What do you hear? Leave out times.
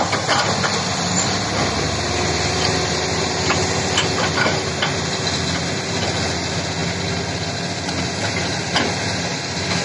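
Heavy diesel earthmoving machinery, a crawler bulldozer and a hydraulic excavator, running steadily.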